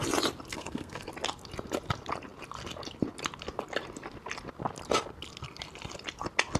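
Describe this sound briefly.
A person biting and chewing saucy braised meat on the bone, close to a clip-on microphone: irregular wet smacking and chewing, with a few louder bites.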